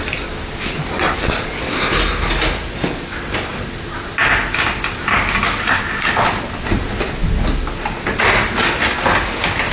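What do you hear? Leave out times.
Irregular clicks, knocks and rustling.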